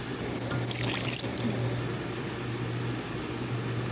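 Yuzu tea poured from a lever-tap drink dispenser into a paper cup, with a short splashy rush about half a second in, over a steady low hum.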